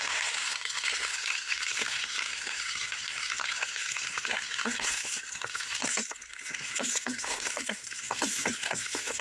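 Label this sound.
frying onions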